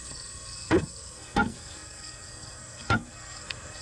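Sledgehammer blows on a wooden board laid across a metal double-ring infiltrometer ring, driving the ring into the soil. There are three heavy strikes, unevenly spaced: two close together about a second in, and one about three seconds in.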